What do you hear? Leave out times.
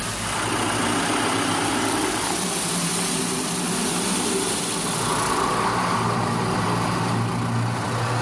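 High-pressure water jets of a touchless automatic car wash spraying the car, heard from inside the cabin as a loud, dense hiss over a steady low hum.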